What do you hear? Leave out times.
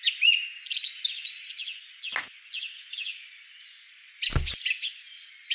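Small birds chirping and whistling in quick, overlapping calls, with a few sharp isolated knocks.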